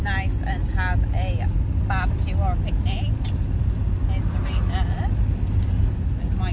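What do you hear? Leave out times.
Steady low engine and road rumble heard inside the cabin of a moving campervan, with voices talking over it.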